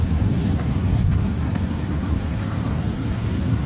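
Steady outdoor background noise with a low rumble and a few faint, short high chirps.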